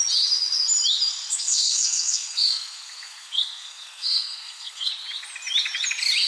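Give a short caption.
Songbirds chirping and singing: many short, high chirps and quick trills.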